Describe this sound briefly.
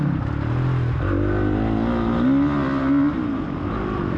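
Motocross bikes racing, several engines overlapping, each revving up and dropping back again and again.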